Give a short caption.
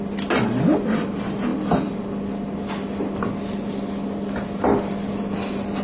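A kitchen knife cutting pear on a plastic cutting board: several scattered knocks of the blade on the board, the loudest late on, over a steady low hum.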